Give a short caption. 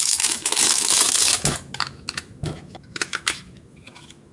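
Unboxing a projector: plastic wrap and protective film peeled and torn off the power adapter and the projector's top, crinkling and rubbing in separate bursts with short pauses between them.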